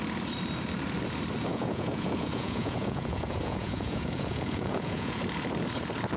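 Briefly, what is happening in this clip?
Hazara Express passenger train: a steady, loud rumble with many small clicks and rattles.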